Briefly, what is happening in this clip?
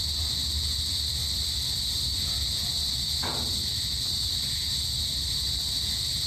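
Steady chorus of crickets and other insects: a continuous high, even shrill, with three or four faint short clicks scattered through it.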